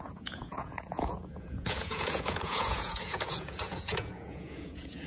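Clicks, taps and scraping of a foam RC jet's hatch being popped open and lifted off by hand, with a thicker run of handling noise in the middle.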